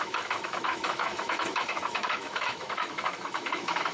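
Traditional water-powered stone grain mill running: its wooden feed chute under the hopper clatters against the turning millstone in a quick, uneven series of knocks, several a second, shaking grain into the stone's eye.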